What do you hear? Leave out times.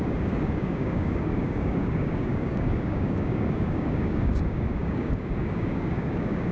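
Wind buffeting the microphone: a steady, low, rumbling rush of noise with no let-up, with a few faint ticks over it.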